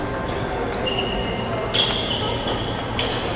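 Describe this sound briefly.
A table tennis rally: the plastic ball clicks sharply off paddles and the table several times at an irregular pace, each hit with a short, high ring, over background chatter in a large room.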